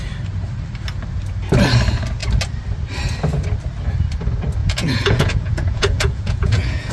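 Folded fat-tire e-bike being heaved into an RV's carpeted storage bay: scattered metal clunks and rattles of the frame, chain and parts, the loudest knock about two seconds in, over a steady low rumble.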